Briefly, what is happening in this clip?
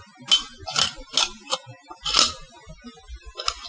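Tape measure clicking and snapping: about ten sharp metallic clicks at irregular intervals, some close together, with a few short, softer rattles in between.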